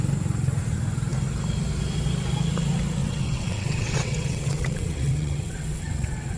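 Hino F17 V8 diesel engine of a 12-wheeler boom truck idling steadily, a low even rumble.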